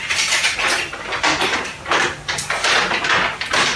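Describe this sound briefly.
A large sheet of chart paper rustling and crinkling as it is lifted, folded back and pulled down off a whiteboard, in an irregular run of crackles.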